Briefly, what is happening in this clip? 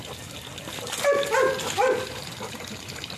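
Short pitched animal calls.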